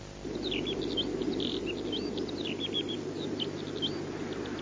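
Small birds chirping and calling with many short rising and falling notes, over a steady low rushing noise that starts about half a second in.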